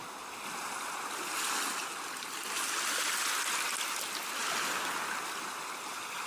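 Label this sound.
waves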